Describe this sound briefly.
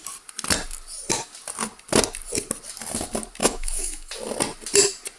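A steel blade cutting, chopping and scraping a crumbly orange stick clamped in a vise: a long run of sharp cracks and crunches, with gritty scraping and crumbling between them.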